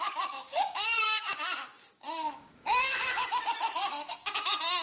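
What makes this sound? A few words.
child laughing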